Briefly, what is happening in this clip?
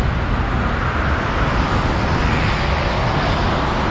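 Car driving on an expressway at about 60 km/h: a steady, low road and tyre rumble with traffic noise.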